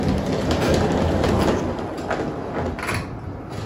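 G-scale model train, an electric-outline locomotive with a caboose, running along the track: a quiet steady rumble of motor and wheels that swells and fades, with a few light clicks.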